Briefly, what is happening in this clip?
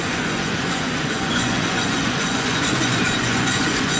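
Condensed milk canning line running: steady machine noise with tin cans clattering along the conveyor rails through the filler.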